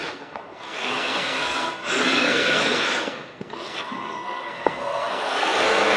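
Electric drive motors and gearing of a KingKang RC amphibious big-foot truck whirring, with its large tyres rolling on a hard tile floor, in three main surges as it is driven around.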